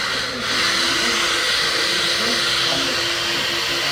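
Handheld hair dryer blowing, aimed at a reclining client's face: a steady rushing hiss that dips briefly about half a second in, then comes back a little louder with a steady motor hum.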